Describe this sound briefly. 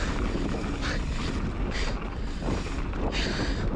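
Mountain bike rolling fast along a dirt trail: steady rumble of the tyres on the dirt with rattling and clattering from the bike, and wind buffeting the microphone.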